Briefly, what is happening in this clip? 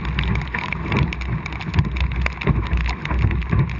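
Wind buffeting the microphone with a steady low rumble, over water slapping and splashing against a small Optimist dinghy's hull. Many short taps of spray and rain drops hit the camera housing.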